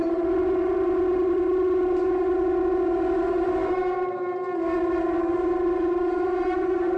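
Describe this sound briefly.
Several conch shells blown together in one long, loud blast, their steady horn-like tones overlapping at slightly different pitches.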